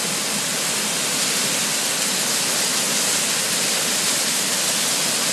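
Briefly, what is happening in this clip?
Floodwater from a storm-swollen creek pouring over a dam spillway: a steady, full rushing roar.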